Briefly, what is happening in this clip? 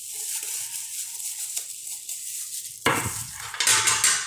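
Plastic wrapping rustling and crinkling as removable sandwich-maker plates are unwrapped and handled.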